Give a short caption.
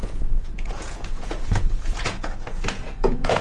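Sheets of paper being handled and shuffled on a desk.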